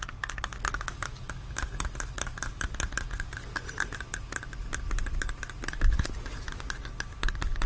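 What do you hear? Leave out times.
Fingertips and nails tapping and scratching on a metal tuna can held close to the microphone, in a quick run of light ticks that thins out into sparser taps.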